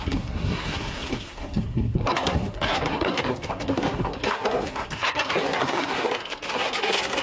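Crunching and crackling of footsteps and shattered debris underfoot, with many sharp clicks, over wind buffeting the microphone.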